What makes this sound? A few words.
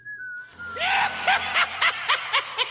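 whistling and laughter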